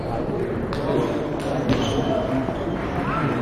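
A table tennis ball clicking as it bounces a few times between rallies, over a background of indistinct voices in the hall.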